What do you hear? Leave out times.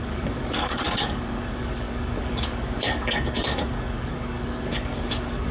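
Metal clinks and taps of steel bolts and washers being handled and started by hand into the threaded holes of a bolt-on hitch receiver's mounting points. The clinks come at uneven spacing, some in quick little clusters.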